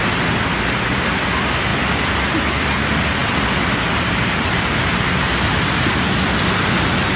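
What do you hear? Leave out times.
Beach ambience: a steady, even rush of wind on the microphone mixed with ocean surf.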